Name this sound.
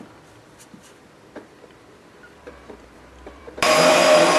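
vacuum cleaner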